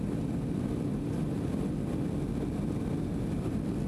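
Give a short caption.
Steady engine and airflow noise inside the cabin of a Tupolev Tu-204-300 airliner climbing out after takeoff, its two PS-90A turbofans at climb thrust. A faint steady whine sits on top of the deep rumble.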